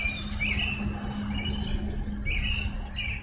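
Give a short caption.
Songbirds singing: a steady series of short falling whistled notes with higher trills between them, over a constant low hum.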